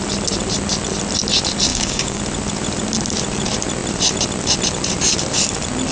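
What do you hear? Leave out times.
A knife cutting and scraping raw chicken meat away from the thigh bone, making irregular small wet clicks and crackles.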